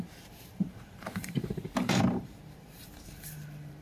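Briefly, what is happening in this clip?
Protective backing film being peeled off a perspex sheet.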